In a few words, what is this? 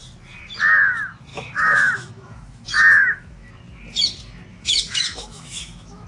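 crow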